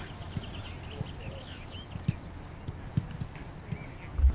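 Footballs being kicked on a training pitch: a sharp thud of a ball being struck just at the start, then scattered soft thuds, and a heavier low thump near the end.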